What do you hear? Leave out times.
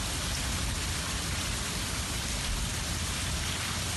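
Rain falling steadily, an even hiss of many drops.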